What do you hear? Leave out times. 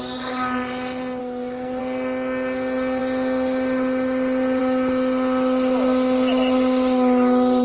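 OMP M2 V2 electric RC helicopter in flight.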